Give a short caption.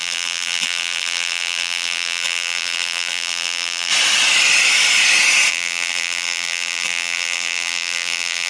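Handheld hair dryer running, a steady rushing hiss of air with a high motor whine.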